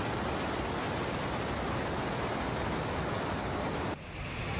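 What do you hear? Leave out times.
Floodwater in a swollen mountain river rushing fast and steadily, a dense even sound of churning water.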